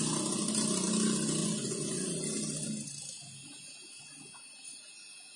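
A steady mechanical hum from a motor or engine, fading out about two and a half seconds in.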